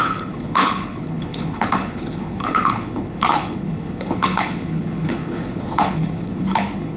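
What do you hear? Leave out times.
Close-up chewing of white Turkestan edible clay coated in clay paste.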